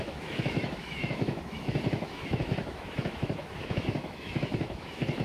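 ES1 Lastochka electric multiple unit passing close at speed: a steady rush of air and running gear, with a quick, even run of wheel knocks on the rails as bogie after bogie goes by.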